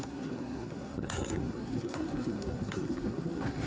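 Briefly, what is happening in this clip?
A boy spitting a mouthful of soda over the side of a boat.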